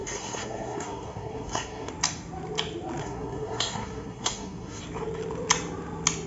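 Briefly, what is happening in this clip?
Eating by hand from a steel plate: irregular crisp crunches and clicks of chewing a dry, crunchy rice mix and of fingers scraping food together on the plate.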